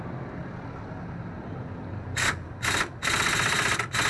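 Pneumatic impact wrench hammering on the scooter engine's bolts in four loud bursts, two short ones about halfway through, then two longer ones of about a second each.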